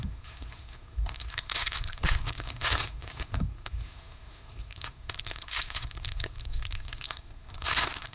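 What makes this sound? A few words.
card pack wrapper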